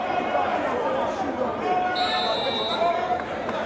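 Indistinct shouting and talk of players and spectators at an outdoor football match, with a whistle blown and held for just over a second, starting a little past halfway.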